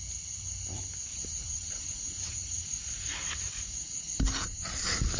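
Insects, crickets by the sound of it, trilling steadily in high, even tones. About four seconds in, a loud knock is followed by a second of rustling handling noise, and the sound cuts out briefly near the end.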